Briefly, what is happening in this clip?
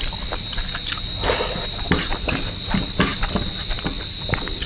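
Close-miked eating sounds: chewing, lip smacks and fingers mixing and squishing rice on a plate, many short sharp clicks at irregular intervals. Behind them, a steady high chirring of crickets.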